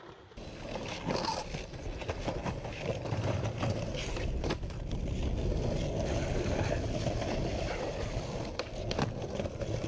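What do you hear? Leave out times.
Skateboard wheels rolling on concrete with a steady gritty rumble, broken by several sharp clacks of the board popping and landing.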